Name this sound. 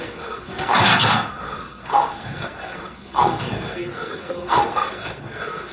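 exertion breathing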